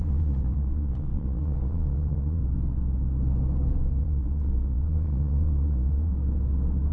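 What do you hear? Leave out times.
2001 Mini One R50's 1.6-litre four-cylinder petrol engine and tyre noise heard from inside the cabin while driving: a steady low drone with road noise over it. The engine note steps up or down a few times.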